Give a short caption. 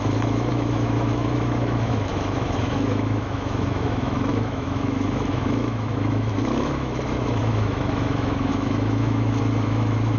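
Kymco 300 quad's engine running close to the microphone at a fairly steady trail pace. The engine note dips and rises several times as the throttle is eased and opened.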